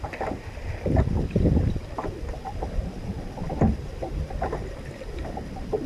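Water slapping against the side of a small fishing boat, with uneven low rumbling and scattered knocks on the hull, the sharpest knock about three and a half seconds in.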